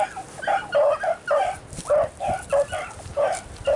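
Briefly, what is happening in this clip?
Rabbit-hunting beagles baying on a cottontail's track.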